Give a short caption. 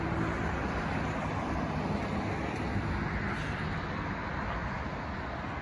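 Road traffic.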